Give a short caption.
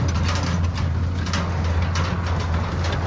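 Allis-Chalmers 200 tractor and New Idea square baler at work: a steady low engine drone under a constant clatter of knocks and rattles from the baler and the steel hay basket wagon it tows.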